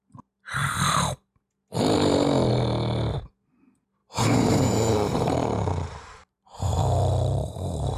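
A voice actor performing cat-monster growls and roars: a short growl about half a second in, then three long, drawn-out growling roars, each cut off abruptly by silence.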